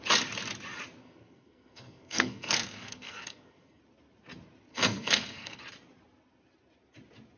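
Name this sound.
impact wrench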